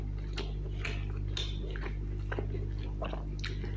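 Close-up wet chewing and mouth smacks of a mouthful of rice and chicken liver curry, mixed with the squish of fingers working rice and gravy on the plate. It comes as a string of short sticky clicks, the sharpest about a second and one and a half seconds in.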